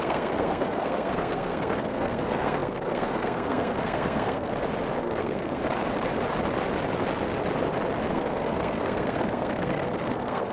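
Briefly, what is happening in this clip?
Steady wind buffeting the microphone on the open deck of a car ferry under way, mixed with the rush of sea water along the hull.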